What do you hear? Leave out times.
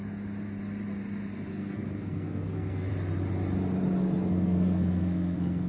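A motor vehicle's engine going past.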